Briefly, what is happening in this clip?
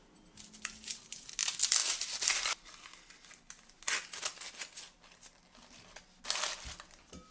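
Dry, papery onion skins crackling and tearing as they are peeled off with a knife, in irregular bursts with quieter gaps, with a couple of soft knocks.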